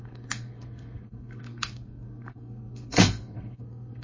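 Plastic clicking of a slide-out keyboard phone being twisted and pried apart by hand, then one loud sharp crack about three seconds in as the keyboard section snaps off the phone.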